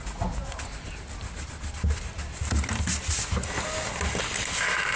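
Pencil and eraser handled on paper: a few light taps and knocks, then a short stretch of scratchy rubbing on the paper near the end.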